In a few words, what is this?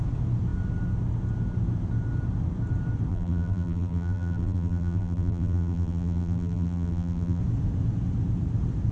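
reversing alarm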